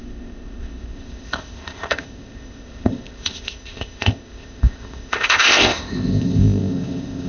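Clicks, knocks and a short loud rustle of the phone being handled, then from about six seconds in a low, steady rumble of distant thunder.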